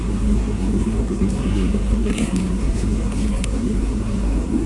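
An unmodernised 1965 EN57 electric multiple unit under way, heard from inside the carriage: a steady rumble of the running gear with a constant motor hum, and a few short high-pitched clicks in the middle.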